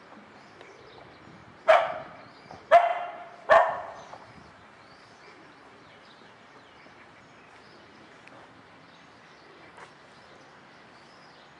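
A dog barking three times, about a second apart.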